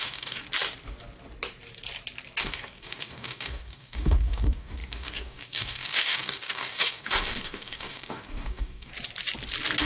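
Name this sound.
card pack wrapper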